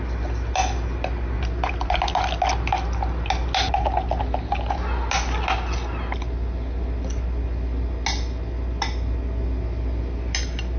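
Metal teaspoon stirring a milky drink in a glass, clinking against the glass wall with short ringing clinks: a quick flurry of them in the first half, then a few single taps a couple of seconds apart.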